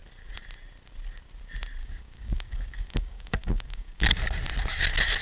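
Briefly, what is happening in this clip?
Handling noise on a phone's microphone: a steady low rumble with scattered knocks and clicks as the phone is moved about.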